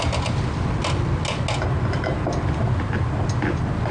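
Light, irregular clicks and taps of metal parts being handled as a ceiling fan is fitted up at its ceiling mount.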